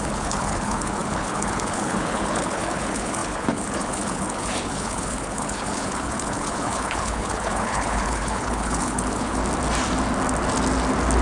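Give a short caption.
Bread toasting on a hot flat-top griddle with a steady frying sizzle, under a low steady hum, with a few sharp clicks along the way.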